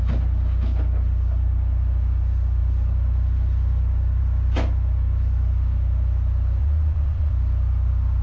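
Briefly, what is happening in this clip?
Engine running steadily with a loud, even low drone.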